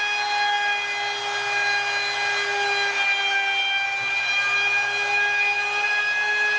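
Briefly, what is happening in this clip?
Handheld electric router running at full speed, its bit cutting a bevel along the edge of a wooden boat panel: a loud, steady high whine.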